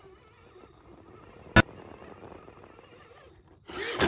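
Element RC Enduro Ecto 1/10 rock crawler's electric motor and gears whining faintly and unevenly as it climbs over rocks, with one sharp knock about two seconds in.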